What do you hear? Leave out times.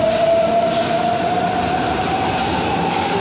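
Metro train of São Paulo's Line 3 fleet G pulling along the platform, its traction motors giving a steadily rising whine as it gathers speed over even wheel and rail noise.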